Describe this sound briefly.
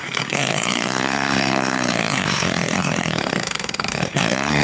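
Kubota L3608 tractor's diesel engine with a loud aftermarket exhaust, revved up and down over and over as it pushes soil.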